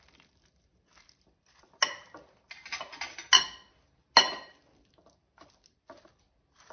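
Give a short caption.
Metal serving spoons tossing a dressed salad in a glass bowl, clinking and scraping against the glass at irregular intervals.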